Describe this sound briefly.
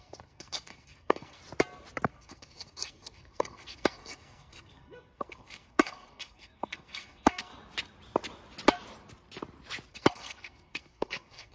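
Tennis rally of volleys on a hard court.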